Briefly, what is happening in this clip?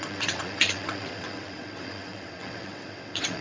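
Irregular, scattered clicks of a computer mouse and keyboard, some in quick little runs, over a steady low hum.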